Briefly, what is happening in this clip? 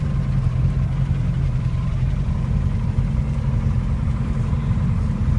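Helicopter engine and rotor heard inside the cabin: a loud, steady low drone that stays even throughout.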